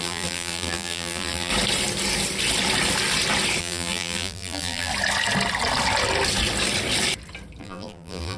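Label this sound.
running water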